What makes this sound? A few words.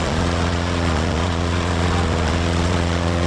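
airboat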